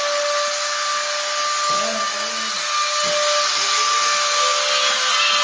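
A small electric motor running steadily: an airy rush with a steady high whine.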